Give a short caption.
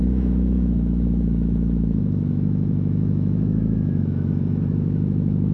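Suzuki Hayabusa's inline-four engine running under way.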